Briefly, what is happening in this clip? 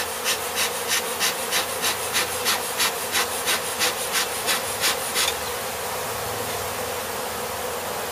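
Honey bees from a colony opened up during a cut-out, buzzing as a steady hum.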